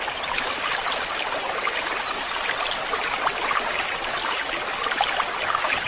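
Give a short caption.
A brook running over stones: a steady, even burble and trickle of flowing water.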